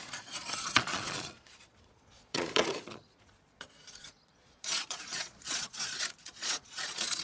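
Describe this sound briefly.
Steel slate ripper worked back and forth under roof slates, metal scraping on slate in repeated strokes with a few sharp clicks, as it hooks for the nails of a broken slate.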